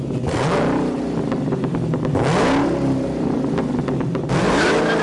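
Car engine revving, its pitch climbing and falling several times, with a high squeal in the second half.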